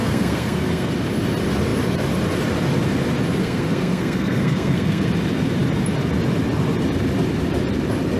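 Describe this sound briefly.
Long freight train of covered sliding-wall wagons rolling past close by: a loud, steady rumble of steel wheels on rail with wheel clatter.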